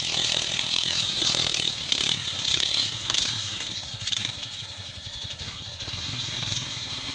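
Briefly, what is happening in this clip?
Honda Rancher 420 ATV's single-cylinder four-stroke engine running as it rolls through shallow floodwater and mud, with water splashing and a steady hiss.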